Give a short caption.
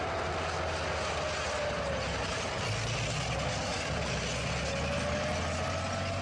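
Tank driving: its engine running with a deep, steady sound and its tracks clattering, with a thin squeal that wavers up and down in pitch.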